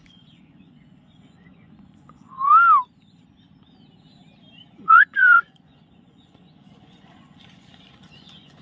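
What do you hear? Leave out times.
Parakeets whistling.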